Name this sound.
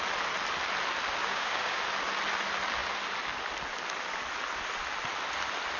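rain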